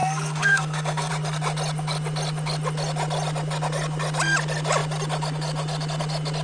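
NEMA 17 stepper motors of a DIY pen plotter, driven by A4988 drivers, running through many short drawing moves: a steady low hum under rapid ticking chatter. Three brief whines rise and fall in pitch, about half a second in, about halfway through and near the end, as the carriage makes quicker moves.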